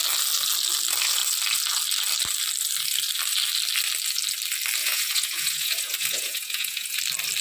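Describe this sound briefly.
Flour-dough vegetable rolls frying in hot oil in a pan: a steady bubbling sizzle, with occasional light clicks as a ladle turns them.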